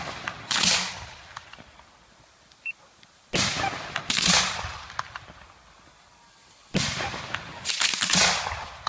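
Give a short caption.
Professional fireworks shells going off one after another.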